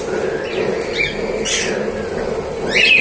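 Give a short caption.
Flock of budgerigars and lovebirds chirping in short, scattered high calls.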